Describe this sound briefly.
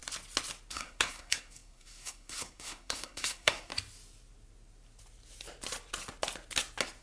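A deck of tarot cards being shuffled by hand: runs of quick, light card clicks in four bursts, separated by short pauses.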